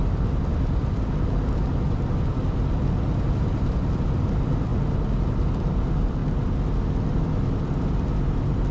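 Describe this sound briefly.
Steady engine drone and road noise heard inside a truck's cab at highway speed, even throughout with no sudden sounds.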